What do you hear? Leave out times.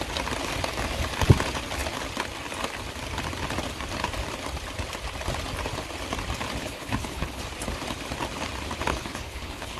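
Heavy rain falling steadily, with a few sharp taps from drops.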